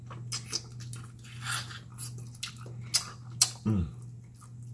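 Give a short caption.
Close, wet chewing and lip-smacking while eating by hand: sharp smacks and finger-sucking clicks come at irregular moments over a steady low hum.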